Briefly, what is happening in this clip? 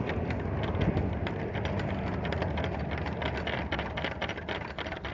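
Light metallic clinking and jangling from a trailer door's steel lock handle and keeper as a wire is worked through the hasp, a quick run of small clicks that keeps going, over a steady low hum.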